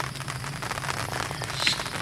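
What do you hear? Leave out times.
Steady rain falling.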